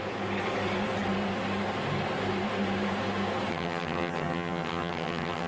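SC43D double-brush carpet washing machine running: a steady electric-motor hum under an even rushing noise from the spinning brushes.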